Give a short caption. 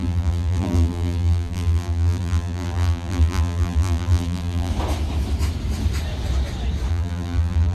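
Loaded freight cars of a CSX train rolling past at close range: a steady low rumble of steel wheels on rail, with repeated wheel clicks throughout.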